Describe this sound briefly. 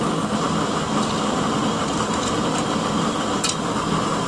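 Both burners of a double-burner oil stove burning with a steady rushing noise and a low hum, with a few sharp crackles.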